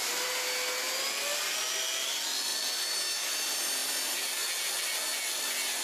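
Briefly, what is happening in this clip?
Metalworking shop machinery in a series of abrupt changes.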